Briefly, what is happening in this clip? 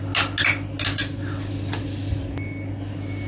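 A spoon clicking against a yogurt container as thick yogurt is scooped out.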